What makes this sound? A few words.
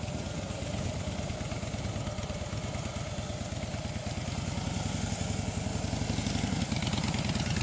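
motorcycle engine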